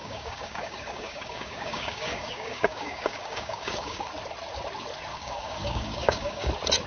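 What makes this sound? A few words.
woodworking hand tool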